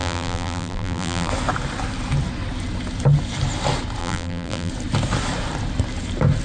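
Gloved hands kneading and squishing a wet raw meatloaf mixture of ground meat, eggs, breadcrumbs and milk in a plastic bowl: faint soft squelching and patting, with a brief soft knock about two and a half seconds in and another near the end.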